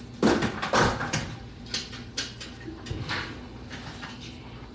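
About half a dozen light knocks and clicks, the strongest in the first second and a half, then weaker and sparser, over faint room background.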